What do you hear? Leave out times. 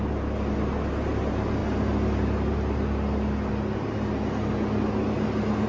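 Large diesel farm machine engine running steadily at a constant speed, a low hum with a steady tone over it.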